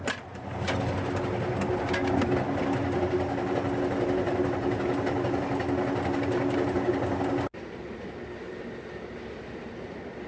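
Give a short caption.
Amtrak Capitol Limited passenger train running at speed, a steady hum of several tones over a mechanical rattle.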